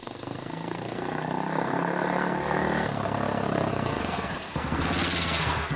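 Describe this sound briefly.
Motorcycle engine approaching and growing louder.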